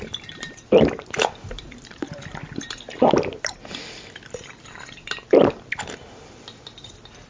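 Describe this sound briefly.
Close-miked drinking from a clear glass hammer-shaped bottle: liquid sloshing and trickling through the glass handle.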